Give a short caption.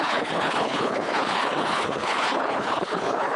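Boeing 787-8's Rolls-Royce Trent 1000 turbofans spooled up for takeoff, a steady jet rush with no rise or fall, with wind buffeting the microphone.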